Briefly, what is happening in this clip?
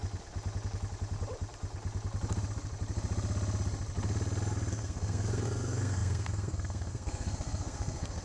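ATV engine running while the quad is ridden, revving up in three longer stretches and easing back to a rougher, lower run between them.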